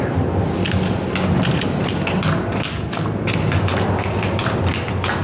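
Cards dealt from the shoe onto a felt blackjack table, with casino chips handled on the table: a run of many short sharp clicks and taps, thickest from about half a second in.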